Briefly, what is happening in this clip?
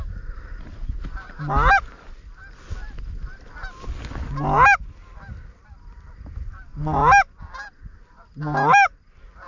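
Canada geese honking.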